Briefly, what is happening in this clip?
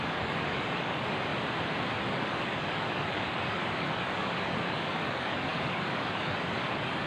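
Fast-flowing river water rushing, a loud, steady, unbroken rush.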